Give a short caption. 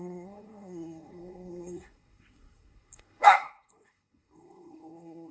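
Schipperke barking at birds on a television screen.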